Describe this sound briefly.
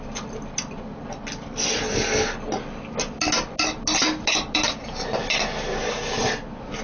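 Eating noises.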